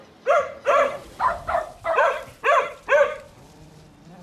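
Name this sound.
dog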